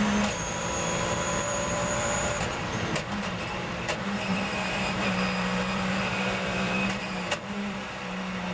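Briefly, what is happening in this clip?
Porsche 911 GT3 Cup's flat-six racing engine heard from inside the cockpit at full throttle on a flying lap. The pitch climbs and drops back in steps at each upshift.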